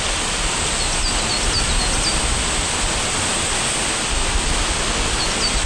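Outdoor ambience with wind rumbling on the microphone in gusts, over which a small bird gives two quick runs of short high chirps, about a second in and again near the end. A faint steady high-pitched tone runs underneath.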